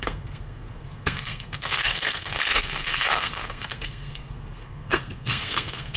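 Foil wrapper of a trading-card pack crinkling as it is handled and opened, louder for a second or two in the middle, followed by two light clicks near the end.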